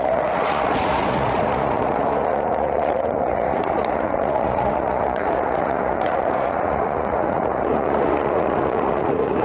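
Ice hockey rink sound during play: a steady, loud rushing noise with a constant hum and a few faint clicks, its tone shifting slightly near the end.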